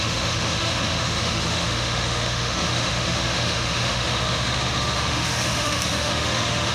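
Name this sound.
tractor engine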